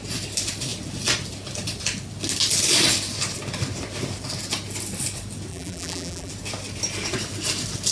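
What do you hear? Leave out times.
Handling noise of a stroller bassinet's fabric cover being tucked and pressed onto its aluminium-and-plastic frame: soft rustling and small clicks.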